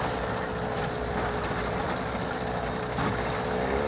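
Small boat motor running steadily at low speed, its pitch rising near the end as it is throttled up.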